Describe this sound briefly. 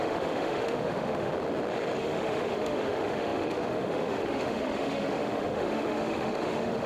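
A dirt bike's engine runs steadily at a fast trail pace, its pitch wavering slightly as the throttle changes. A constant rush of wind and road noise lies over it.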